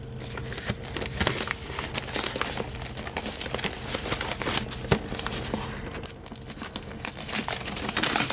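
Stiff paper gift wrapping crinkling and rustling as hands unfold it and peel it off a cardboard box. The rustling starts about half a second in and gets louder toward the end.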